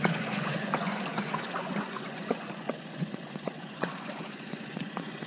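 Sea water sloshing and splashing around a camera held at the surface by a swimmer, with many small sharp drips and clicks of water on the camera. A steady low hum runs underneath.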